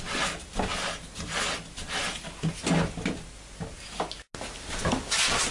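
Reassembled plastic belt-and-pulley drive of an electric lawn mower turned by hand, with light rubbing and scattered clicks as the drive turns freely again. About four and a half seconds in, after a short break, louder knocks and clatter of the mower and tools being handled on a wooden bench.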